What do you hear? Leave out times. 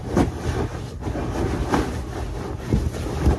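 Rustling of fabric as pillows are handled and worked into pillow shams, with several soft bumps and pats scattered through.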